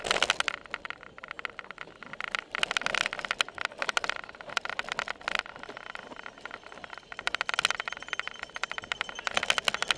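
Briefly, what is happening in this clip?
Cyclocross bike with a seat-mounted camera, ridden hard over bumpy grass and dirt: a dense, continuous rattle and clatter from the bike and camera mount, with tyre and drivetrain noise. It gets louder in several stretches as the ground gets rougher.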